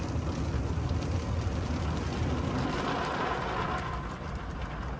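Automatic car wash machinery running around a truck, a loud steady rushing noise heard from inside the cab.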